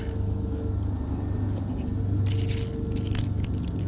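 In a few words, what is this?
glazing packers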